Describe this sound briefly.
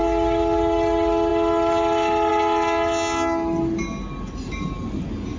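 Canadian National freight train at a grade crossing.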